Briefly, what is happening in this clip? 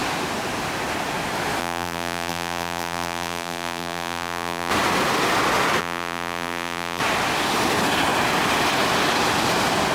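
Ocean surf breaking on a sandy beach.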